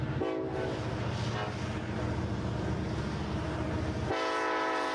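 Approaching diesel freight locomotive sounding its air horn for a grade crossing. A first blast starts about half a second in and lasts about a second and a half; a second, louder blast begins about four seconds in and is still sounding at the end. The locomotive's diesel engine rumbles steadily underneath.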